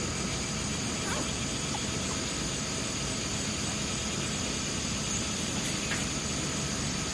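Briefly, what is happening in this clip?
Steady insect chorus of crickets: several continuous high trills held unchanged, with a couple of faint short chirps.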